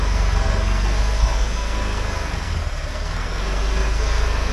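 Motorbike engine running steadily close by, a low pulsing rumble over general street noise.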